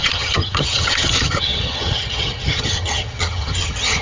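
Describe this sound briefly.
Wind rumbling on the microphone, with a scattered series of sharp clicks and rattles.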